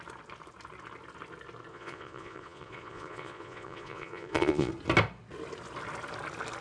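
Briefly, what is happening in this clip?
Curry simmering in a pan with a steady crackle of bubbling.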